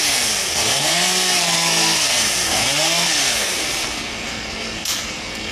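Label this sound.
chainsaw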